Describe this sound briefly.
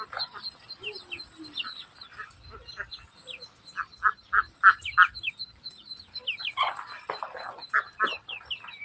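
Farmyard poultry calling.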